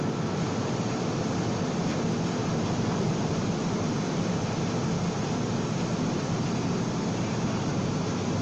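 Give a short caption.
Aluminum seine skiff's engine running steadily at high power under heavy load while the boat pulls hard against a tow line tied to a piling, its wash churning the water behind.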